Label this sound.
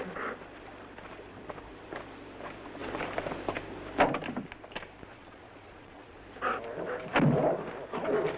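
dog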